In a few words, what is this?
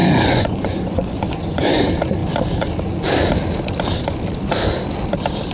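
breathing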